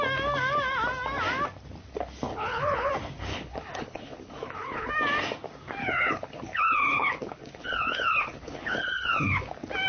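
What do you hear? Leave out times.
Newborn puppies squeaking and crying: a steady run of short, wavering high-pitched calls, with brief lulls between bouts.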